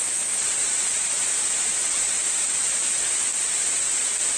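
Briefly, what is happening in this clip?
Fast-flowing floodwater rushing and churning, a steady hiss of water with no let-up.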